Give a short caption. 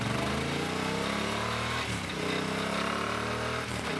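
Yamaha Ténéré 700's parallel-twin engine, fitted with a Dynojet airbox lid, doing full-throttle pulls on a chassis dynamometer. The engine note climbs repeatedly, breaking off and dropping back several times.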